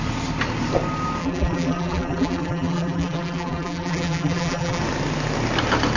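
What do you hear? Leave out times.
Steady diesel engine sound of a heavy excavator running.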